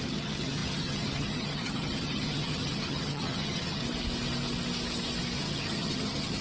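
Pork belly sizzling on a round griddle over a portable gas burner: a steady frying hiss, with a steady low hum underneath and a few light clicks of tongs and scissors against the pan.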